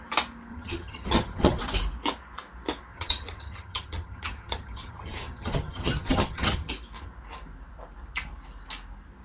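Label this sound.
chopsticks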